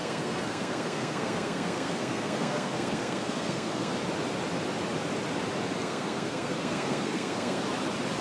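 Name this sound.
creek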